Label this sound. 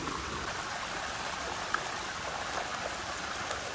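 water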